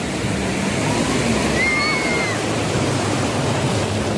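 Sea surf at the shoreline: a steady rush of breaking and washing waves.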